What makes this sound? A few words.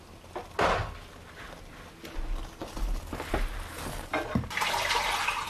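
water tap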